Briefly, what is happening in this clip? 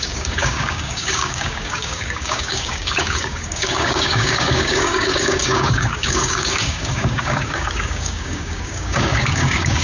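Hands washing vegetables in a plastic basin of water in a steel sink.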